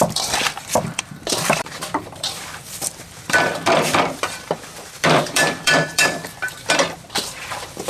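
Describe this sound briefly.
Raw chicken drumsticks being mixed by hand with seasoning in a large metal bowl: irregular wet squelches and knocks of the meat against the bowl, with occasional clinks of the metal.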